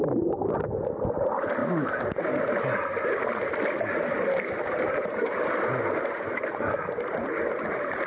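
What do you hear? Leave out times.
Lake water gurgling and sloshing around a submerged phone microphone, heard muffled with no highs and broken by short knocks of the phone being handled.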